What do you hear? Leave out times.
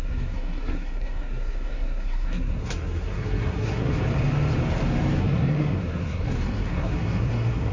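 Interior sound of a Volvo B9R coach on the move: its diesel engine drones low under a steady road rumble.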